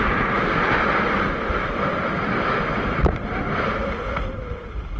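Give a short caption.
Wind rushing over an action camera's microphone and skis scraping and chattering over hard, chopped-up snow during a fast downhill run, with scattered knocks.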